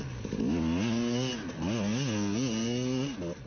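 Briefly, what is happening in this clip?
Two-stroke engine of a KTM EXC 250 TPI enduro bike, heard from the rider's seat, revving up and down over and over as the throttle is worked on and off.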